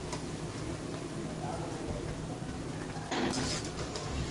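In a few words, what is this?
skimmer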